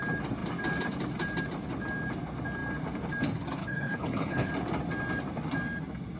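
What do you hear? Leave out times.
2015 Case CX80 zero-tail-swing excavator's diesel engine running steadily under hydraulic work.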